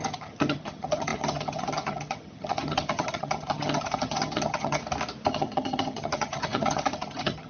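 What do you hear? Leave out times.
Continuous fast typing on a Leopold FC660C compact keyboard with Topre capacitive switches.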